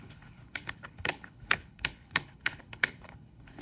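A string of about a dozen sharp, irregular clicks: a translucent dashboard page's punched edge is being pressed and snapped onto a Happy Planner's black binding discs.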